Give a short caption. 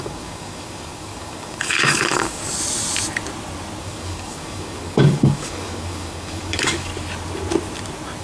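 A small wooden stick stirring a wet slime mixture with shaving foam in a tiny glass bowl, in runs of quick sticky clicks and scrapes against the glass.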